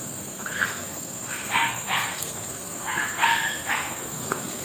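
A dog barking in several short bursts as it runs past, chasing something.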